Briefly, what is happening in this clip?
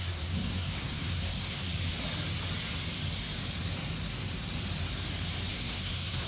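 Compressed-air paint spray gun hissing steadily as it lays down a coat of base colour.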